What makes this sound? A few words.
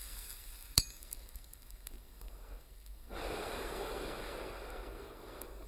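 cigarette smoking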